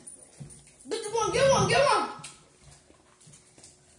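A young girl's voice: one loud, wordless vocal sound, wavering up and down in pitch, starting about a second in and lasting just over a second.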